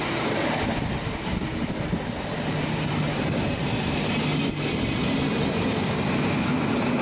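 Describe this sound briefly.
PKP Intercity electric multiple unit running in along the platform.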